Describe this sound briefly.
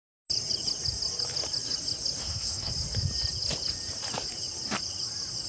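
Dusk chorus of insects.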